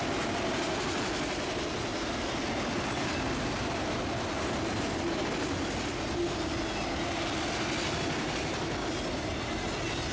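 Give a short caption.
Autorack freight cars rolling past on steel wheels: a loud, steady rolling rumble and rattle, with a steady ringing tone from the wheels on the rails running underneath.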